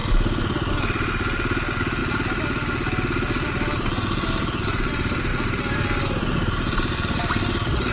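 An engine running steadily at an even speed, with a rapid low pulsing throughout.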